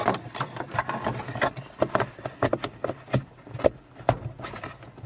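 Hard plastic clicking, tapping and rubbing as a dash-cam cover is handled and pressed into place around a rear-view mirror mount, with a sharp click just before the end. A low steady hum runs underneath.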